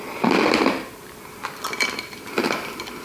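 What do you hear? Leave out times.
A person chewing a mouthful of food close to the microphone.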